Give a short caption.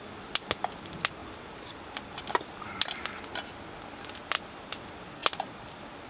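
Wooden spatula scraping and knocking cooked rice out of an aluminium mess tin into a wooden bowl: scattered sharp clicks and taps over a steady low hiss.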